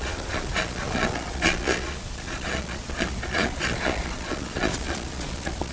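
Sandpaper rubbing on oak in quick back-and-forth hand strokes, about two or three a second, taking down a joint where one side stands slightly proud of the other.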